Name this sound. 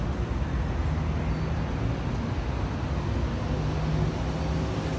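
engine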